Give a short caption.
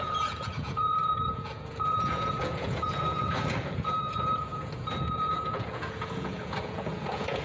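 Backup alarm on heavy demolition machinery.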